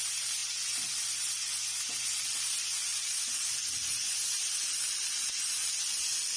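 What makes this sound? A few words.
frying chicken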